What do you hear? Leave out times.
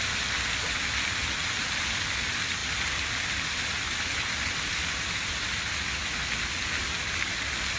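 Water fountain splashing steadily: a continuous hiss of falling water with a low rumble underneath.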